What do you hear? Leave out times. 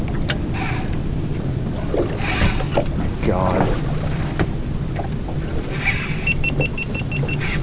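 Fishing boat's motor running with a steady low rumble.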